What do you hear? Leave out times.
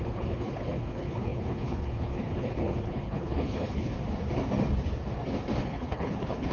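JR Kyushu 817 series AC electric multiple unit running between stations, heard from inside the passenger car: a steady rumble of wheels on rail with a few clacks from the track.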